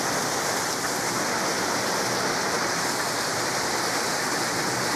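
Heavy rain pouring down steadily, a loud, even hiss with no breaks.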